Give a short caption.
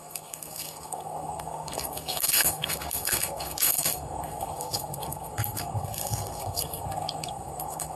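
Red glitter slime being squeezed and stretched by hand, making sticky crackling and squelching sounds in several bursts.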